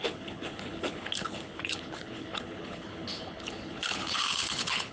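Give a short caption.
A person biting and chewing large crispy chips.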